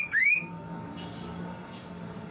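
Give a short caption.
Green leafbird (cucak ijo) singing: a few sharp whistled notes.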